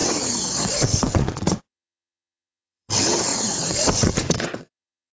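A micro FPV RC car's tiny electric motor and gears whirring with a hissy whine that dips and rises in pitch as the car drives at a steep foam incline, ending in a few sharp knocks. This happens twice, each run about two seconds long.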